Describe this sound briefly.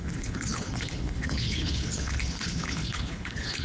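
Calico cat chewing and smacking on chunks of wet food, many quick wet clicks close by, over a steady low rumble.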